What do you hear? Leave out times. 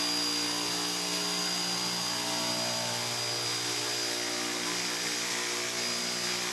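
Chicago Electric electric sheet-metal shear cutting 20-gauge steel sheet.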